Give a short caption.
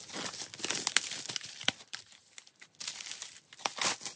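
Plastic shrink wrap on a CD album being opened.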